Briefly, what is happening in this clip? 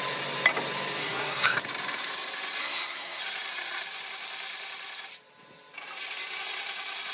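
A hollow-chisel mortiser plunging into hardwood, with sharp knocks as the chisel bites.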